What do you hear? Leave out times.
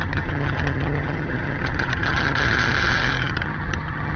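Racing kart engine running hard through laps of a circuit, picked up close by an onboard camera.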